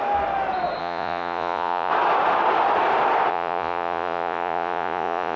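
Football stadium crowd noise, a dense hum of many voices that grows louder about one and a half seconds in.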